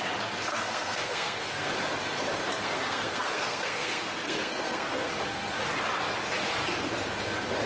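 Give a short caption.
Automatic switch assembly machines running: a steady, dense clatter of many rapid clicks and knocks from their mechanisms over a low hum.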